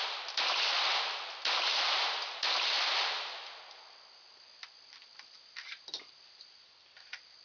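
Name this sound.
pistol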